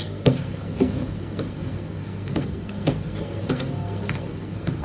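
A metal spoon ticking lightly against a plastic measuring cup while stirring olive oil into powder, a faint tick about every half second.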